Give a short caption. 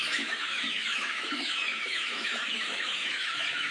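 A large flock of young ayam kampung super chickens peeping and cheeping all at once, a dense chorus of short, high, falling peeps, at feeding time.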